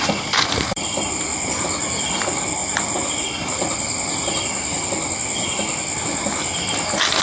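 Crickets trilling steadily, with a short chirp repeating a little under a second apart, and a few sharp clicks near the end.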